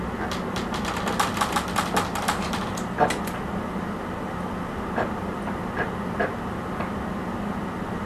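Someone drinking in long swigs from a plastic gallon water jug: a quick run of small clicks and crackles over the first three seconds, then a few single ones spaced out.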